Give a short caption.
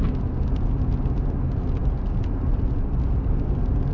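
A car driving at highway speed: a steady low rumble of engine and road noise.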